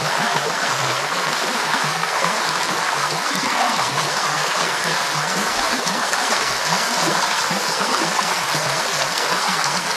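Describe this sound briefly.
Muddy creek water running over shallow riffles: a steady rush of flowing water.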